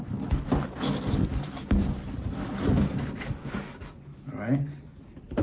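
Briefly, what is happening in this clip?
A cardboard retail box being handled and turned over: rustling with a few hollow knocks and thumps.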